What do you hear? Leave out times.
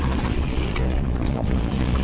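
Wind rushing over a bike-mounted action-camera microphone, with the constant rumble and rattle of a mountain bike's tyres and frame running down a dirt trail.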